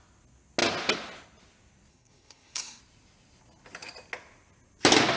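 Hammer strikes on metal at a motorcycle's rear axle: a few sharp knocks spaced irregularly, the loudest about five seconds in, dying away over about a second.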